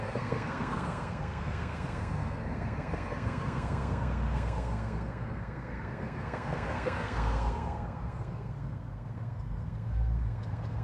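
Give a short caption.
Road traffic passing close by: pickup trucks towing horse trailers and cars go past one after another, each pass swelling in engine and tyre noise and fading away, over a steady low engine drone. The loudest pass.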